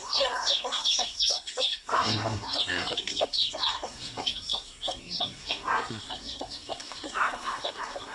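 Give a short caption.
Newly hatched chicks peeping.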